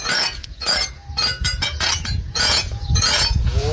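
Steel combination spanners clinking against one another as they are slid out of a cloth wrench roll: a sharp metallic clink with a brief high ring about every half second.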